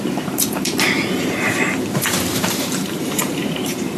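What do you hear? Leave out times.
Close-miked mukbang eating: chewing and wet lip smacks of sauce-soaked seafood boil food, with scattered wet clicks and squelches from fingers in the sauce, over a faint steady hum.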